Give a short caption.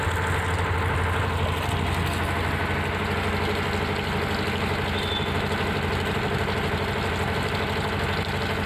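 Tap water pouring in a steady stream into a plastic bucket, a continuous rushing splash, with a steady low hum underneath.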